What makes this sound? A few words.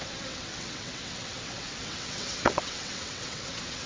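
water splashing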